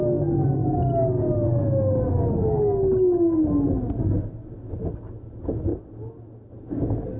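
Hitachi GTO-VVVF inverter of a Keio 8000-series electric train whining in a falling pitch as the train brakes and slows. The whine dies out about four seconds in, leaving quieter wheel and track rumble with scattered knocks.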